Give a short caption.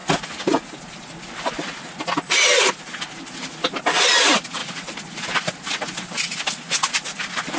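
Lumber being handled on a workbench.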